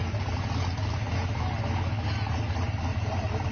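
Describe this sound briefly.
A drag-race Ford Mustang's engine idling loud and steady.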